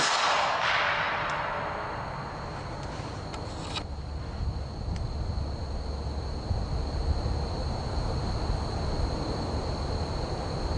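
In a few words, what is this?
rifle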